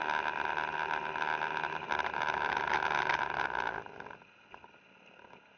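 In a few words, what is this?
vehicle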